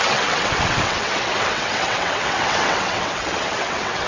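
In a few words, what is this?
ambient noise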